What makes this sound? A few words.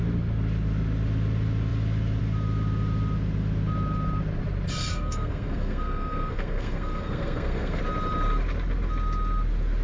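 backup alarm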